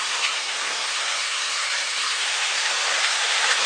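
Running water splashing steadily into a koi pond.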